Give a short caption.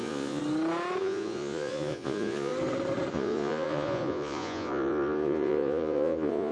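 Twin-turbo Lamborghini Gallardo's V10 launching hard.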